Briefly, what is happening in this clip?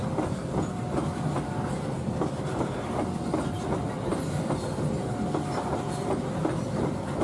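Freight train of tarpaulin-covered flat wagons rolling steadily past, a continuous rumble and clatter of wheels on rail. In the background, a two-tone warning signal repeats, alternating high and low.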